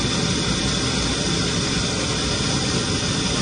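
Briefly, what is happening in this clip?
Gas brazing torch flame hissing steadily while a copper service-valve stub is brazed onto a refrigerator's tubing.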